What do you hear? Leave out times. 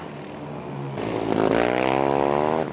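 Engines of several racing quads revving hard as they pull away and pass, their pitch climbing and falling again and again through gear changes.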